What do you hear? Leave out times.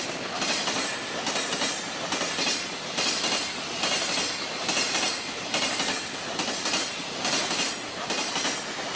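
Long freight train passing.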